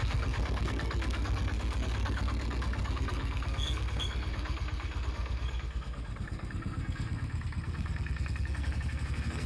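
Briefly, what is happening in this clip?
Small mini pickup truck's engine running close by with a steady, rapid chugging beat as the truck pulls out and drives off.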